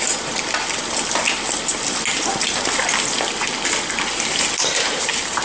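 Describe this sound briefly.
A litter of miniature schnauzer puppies eating together from a stainless steel pan.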